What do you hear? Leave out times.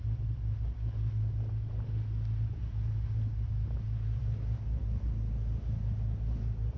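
Fishing boat's engines running steadily at cruising speed with water rushing past the hull.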